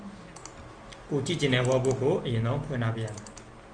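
A few computer mouse clicks while navigating folders: faint single clicks near the start and again near the end. A voice speaks through the middle and is louder than the clicks.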